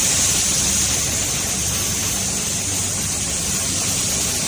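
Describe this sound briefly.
Steady hissing din of wok-casting machines on a foundry floor, with a low machine hum underneath. The level steps up and down a few times.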